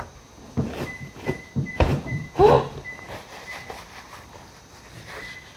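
Close-up handling noise: a quick series of knocks, bumps and rustles as things are moved around on a table, loudest about two and a half seconds in, then quieter fumbling.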